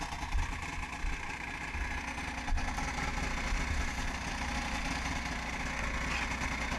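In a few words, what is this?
snowmobile engine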